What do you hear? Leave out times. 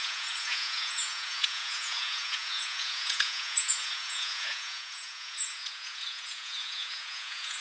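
Many short, high calls from a flock of Japanese white-eyes and long-tailed tits bathing together in a shallow rock pool.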